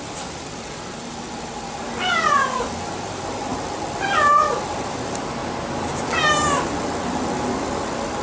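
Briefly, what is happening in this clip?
House cat meowing repeatedly.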